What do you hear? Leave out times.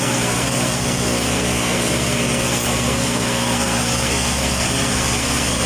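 Aquarium equipment humming steadily, a low electrical hum with a faint hiss and no change in level.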